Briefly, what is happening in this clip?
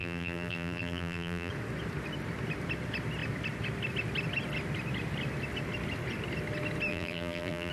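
A flock of waterbirds calling, with many short overlapping calls repeated throughout.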